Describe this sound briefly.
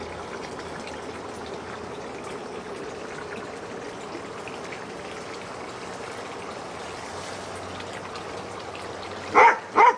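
Airedale terrier barking in short, sharp barks in three bursts.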